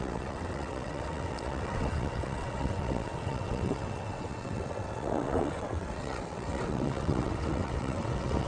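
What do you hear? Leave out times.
Wind rushing and buffeting over the microphone on a moving vehicle.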